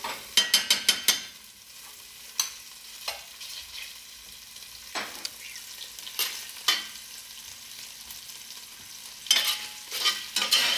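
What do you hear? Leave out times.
Bacon pieces frying and sizzling in a Staub enamelled cast-iron cocotte. A metal spoon scrapes and clinks against the pot in several bouts of stirring.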